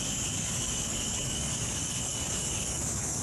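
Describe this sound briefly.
Steady high-pitched insect chorus of crickets or cicadas.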